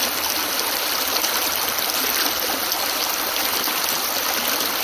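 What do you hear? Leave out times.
Shallow rocky stream running over stones and a fallen log in small riffles: a steady, unbroken wash of water.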